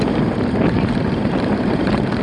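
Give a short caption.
Wind rushing over the microphone of a camera on a moving motorcycle, over the steady hum of its engine.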